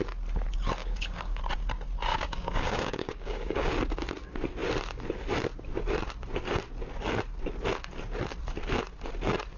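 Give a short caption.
Hard crushed ice being bitten and chewed: a dense, continuous run of sharp crunches.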